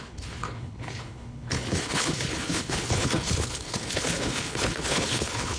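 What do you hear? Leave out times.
Plastic wrapping crinkling and rustling while things are rummaged through in cardboard boxes. A few scattered handling clicks come first.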